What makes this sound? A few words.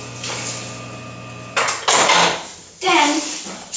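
microwave oven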